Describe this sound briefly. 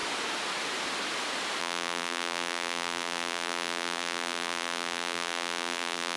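Constant white noise used as a baby sleep aid: an even, steady hiss that does not change.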